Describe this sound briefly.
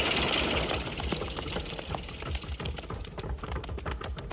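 T-34-85 tank driving, its engine running and its tracks clattering rapidly.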